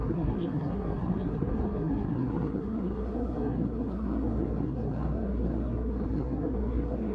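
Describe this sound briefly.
Steady drone of an airliner cabin in flight, the engines and airflow heard from inside at a window seat.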